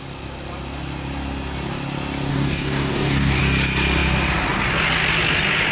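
Road traffic passing close by: a pickup truck's engine grows louder and goes past about three and a half seconds in, followed by a car passing with tyre noise on the concrete road.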